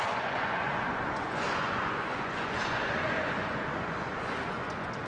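Ice hockey play on a rink: a steady wash of skate and rink noise with several sharp clacks of sticks and puck, a cluster of them near the end.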